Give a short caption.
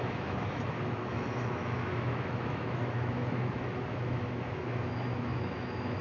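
Union Pacific freight train running past with a steady, even rumble and hiss that holds without a break.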